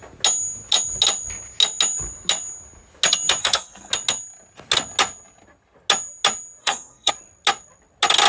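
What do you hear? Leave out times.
Toy spinning top launched into a plastic stadium.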